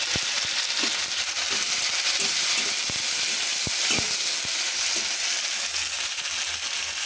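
Sliced onions and tomato sizzling in hot mustard oil in a kadai (wok): a steady high hiss, with a few sharp taps and scrapes of a metal spatula as they are stirred. The sizzle eases off slightly toward the end.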